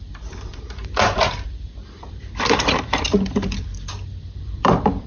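Toy vehicles knocking and clattering against each other as they are handled in a bin of toys: a sharp knock about a second in, a short run of clatter around the middle, and another sharp knock near the end.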